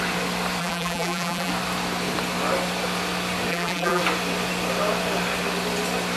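Aquarium pump humming steadily under a hiss, with a couple of faint clicks.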